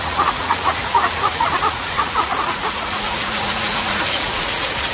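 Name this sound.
waterbird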